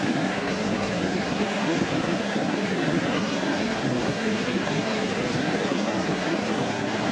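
Large football stadium crowd making a steady, loud din, with no single cheer or whistle standing out.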